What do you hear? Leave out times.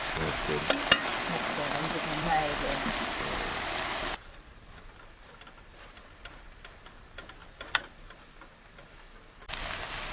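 Kimchi fried rice frying in a stainless steel pan on a camping stove: a steady sizzle with clicks and scrapes from a spatula stirring in the rice.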